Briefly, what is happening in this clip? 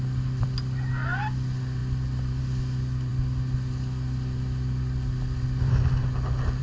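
Outboard motor of a Zodiac inflatable boat running at a steady, even hum as it cruises over calm water.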